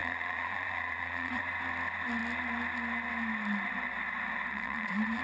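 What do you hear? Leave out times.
Mini jet boat's engine running under way, its pitch rising and falling several times as the throttle is changed, over a steady hiss.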